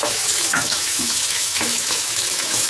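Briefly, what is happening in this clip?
Chopped onions and green chillies sizzling in hot oil in a non-stick frying pan, a steady hiss, stirred with a wooden spatula that gives scattered scrapes and taps against the pan.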